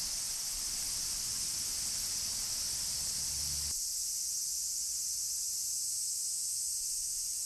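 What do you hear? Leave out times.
A chorus of cicadas, a steady high drone.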